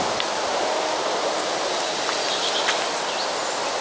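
Steady outdoor hiss of tree leaves rustling in the wind, with a few faint short clicks.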